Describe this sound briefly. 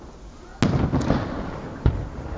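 Aerial firework shells bursting.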